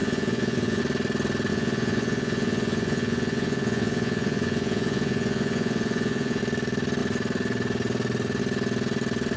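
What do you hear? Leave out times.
Small engine, most likely a fishing boat's motor, running at a steady speed with an even knock, unchanged throughout.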